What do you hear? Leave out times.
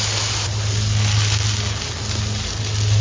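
Batter-coated tortilla wrap sizzling on a hot flat-top griddle, a steady frying hiss with a low steady hum underneath.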